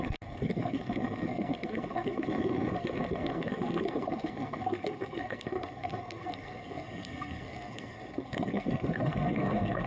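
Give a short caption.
A scuba diver breathing, heard underwater.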